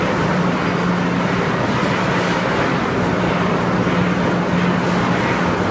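Steady machine din of a food weighing-and-packing line running: conveyors and a multihead weigher, with a constant low hum under an even wash of noise.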